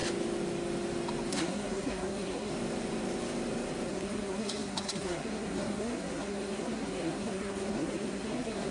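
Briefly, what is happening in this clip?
A steady mechanical hum.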